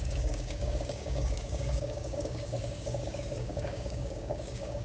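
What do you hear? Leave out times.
Gram flour roasting in ghee in a steel pan, bubbling steadily while a spatula stirs and scrapes through it, with a few light clicks of the spatula against the pan over a low rumble.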